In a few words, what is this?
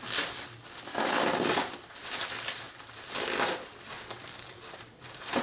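bubble wrap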